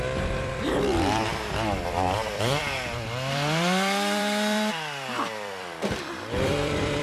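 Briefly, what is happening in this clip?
Chainsaw engine running and revving, its note wavering up and down.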